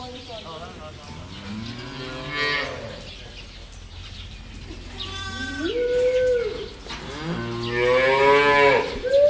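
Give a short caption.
Cows mooing: a series of long moos one after another, some deeper and some higher-pitched, from more than one animal.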